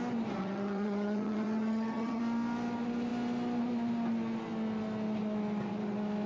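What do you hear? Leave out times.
Honda Civic EG race car's four-cylinder engine heard from inside the stripped cabin, running hard at high revs with a fairly steady pitch.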